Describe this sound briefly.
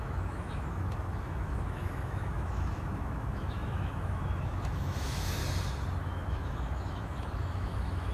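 Outdoor ambience: a steady low rumble, as of distant traffic, with faint bird chirps now and then.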